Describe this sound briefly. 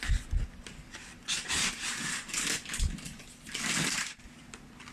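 Cardboard pastry box being handled: a paper tray slid into its card sleeve, with repeated short scrapes and rustles of card and a few soft knocks on the worktop.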